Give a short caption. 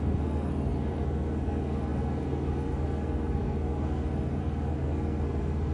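Steady low engine hum of idling machinery, with the sound changing abruptly a few times.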